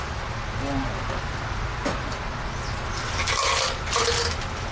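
Loose small metal hardware, nuts, bolts and washers, rattling and clinking in a pan as a hand rummages through it. It comes in a few short bursts in the second half, the loudest about three and a half seconds in and near the end.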